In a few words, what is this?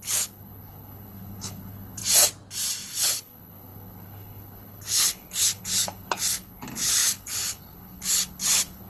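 spray can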